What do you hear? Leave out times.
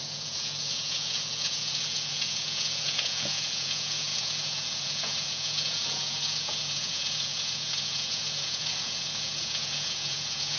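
Burger patties sizzling as they fry in a non-stick frying pan, a steady hiss.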